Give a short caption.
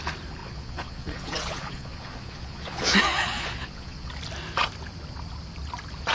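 A boxer dog swimming in calm sea.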